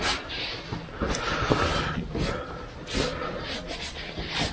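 A cloth rubbed briskly up and down a new wooden hammer handle: a run of faint, short rubbing strokes, a few a second.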